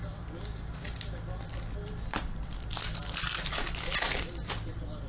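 Foil trading card pack being torn open and its wrapper crinkled: a scatter of short rips and crinkles, busiest about three seconds in.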